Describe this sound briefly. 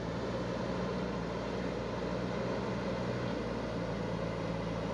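JCB 3DX Super backhoe loader's diesel engine running as the machine scoops and carries earth with its front loader bucket, the engine speed rising and falling with the load.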